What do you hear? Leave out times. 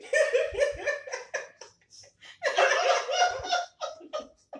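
Women laughing hard in four long bursts with short pauses between them.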